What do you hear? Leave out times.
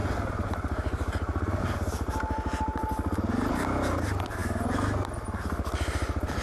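Suzuki DR-Z400S single-cylinder four-stroke engine pulling along a dirt trail, the revs rising and falling again and again with the throttle.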